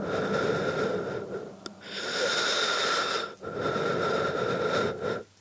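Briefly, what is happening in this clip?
Heavy, laboured breathing.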